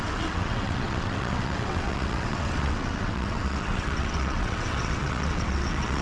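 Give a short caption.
City road traffic: a steady low rumble of cars and minibuses idling and moving slowly in a queue at traffic lights.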